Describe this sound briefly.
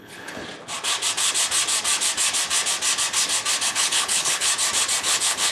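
Hand sanding a thinline Telecaster guitar body with a sanding block.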